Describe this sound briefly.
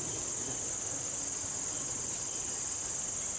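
Steady, high-pitched chorus of insects trilling in the riverside vegetation, unbroken throughout.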